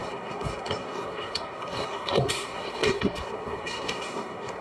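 Handling noise: scattered taps and knocks of things being moved on a table, with a couple of sharper knocks a little past the middle, the loudest about three seconds in.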